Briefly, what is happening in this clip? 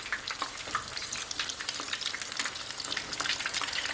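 A single sharp knock of a knife on a cutting board.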